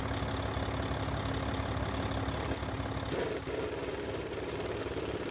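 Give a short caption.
Semi truck's diesel engine running steadily, its sound changing abruptly several times.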